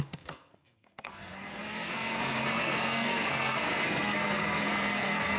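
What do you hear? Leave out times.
A few knocks as minced kofta meat is pressed into an electric food processor's bowl.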